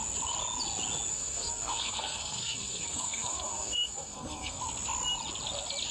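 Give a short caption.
Wild birds chirping and calling.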